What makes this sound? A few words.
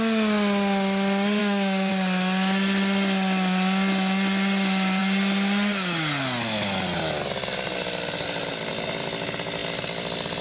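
chainsaw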